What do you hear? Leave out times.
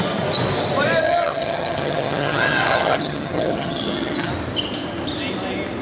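Basketball game in an echoing gym: a basketball bouncing on the hardwood court, sneakers squeaking in short chirps several times, and a steady background of players and spectators talking and calling out.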